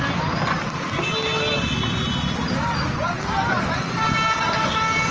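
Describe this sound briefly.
Crowd voices talking over the steady low running of a JCB backhoe loader's engine.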